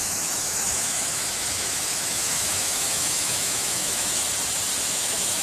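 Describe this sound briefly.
South Falls waterfall plunging into its pool: a steady, hissing rush of falling water and spray.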